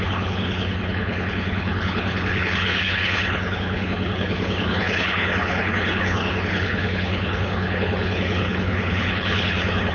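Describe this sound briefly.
Narrow-gauge diesel-electric locomotives passing close, with engine and wheel-on-rail rumble.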